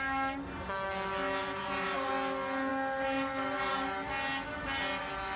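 Air horns of several cement mixer trucks sounding together, overlapping steady tones of different pitches that change as horns start and stop, over the low rumble of the trucks.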